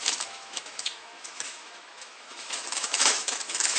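Crinkling of a plastic potato chip bag being handled, dense crackling at the start, quieter with scattered clicks in the middle, and louder again from about three seconds in.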